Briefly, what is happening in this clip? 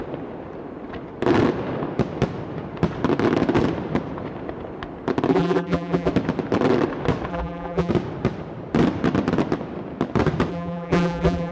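Aerial firework shells from a Ricasa pyrotechnic display bursting in quick succession, sharp cracks and bangs over a continuous rumble.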